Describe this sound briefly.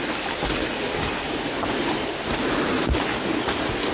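Footsteps of people walking on a dirt forest trail with roots and stones: irregular soft steps, with a few low thumps on the microphone.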